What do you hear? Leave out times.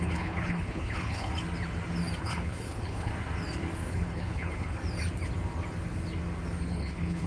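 Small birds chirping outdoors in short, scattered calls, over a steady low hum.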